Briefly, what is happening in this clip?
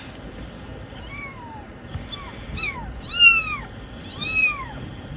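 A kitten mewing.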